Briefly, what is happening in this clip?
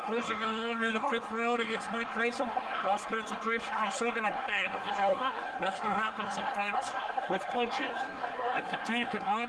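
Men's voices talking continuously in the background, from the English-language commentary of the fight broadcast, over a murmuring arena crowd.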